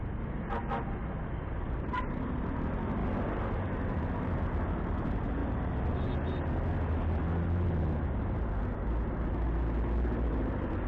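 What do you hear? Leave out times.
City road traffic heard from a scooter stopped at a junction: engines idling and running around it.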